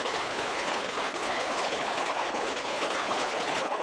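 Metro-North M7A electric multiple-unit train passing at speed, its wheels clattering rapidly over the rail joints. The noise thins out near the end as the last car goes by.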